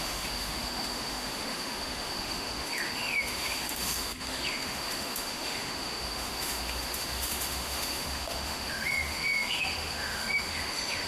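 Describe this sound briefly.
Forest ambience.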